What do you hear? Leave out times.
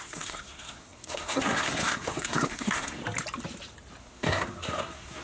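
Hands washing a peeled green papaya and vegetables in a metal basin of water.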